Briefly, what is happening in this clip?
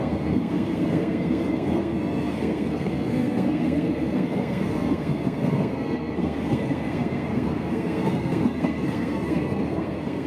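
Passenger train running at speed, heard from inside the carriage: a steady rumble of wheels and wind through the open window, with a faint steady high whine.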